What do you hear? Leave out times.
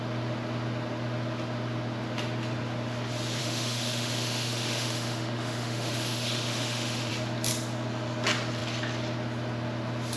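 Self-adhesive spun-neoprene strip being pressed and rubbed on along the edge of a panel by hand.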